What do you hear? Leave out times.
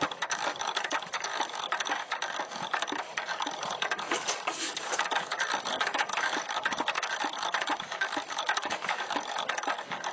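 Economy 4 HP hit-and-miss gas engine and its chain-and-sprocket drive running, with a fast, steady mechanical clatter.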